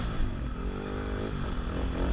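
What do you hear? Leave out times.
Dirt bike engine running as the bike rides over beach sand, its pitch rising and falling with the throttle several times. Heavy wind rumble on the camera's microphone runs under it.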